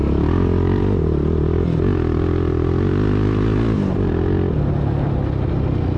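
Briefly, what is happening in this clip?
Honda TRX400EX ATV's single-cylinder four-stroke engine running at trail speed, the revs rising and falling with the throttle.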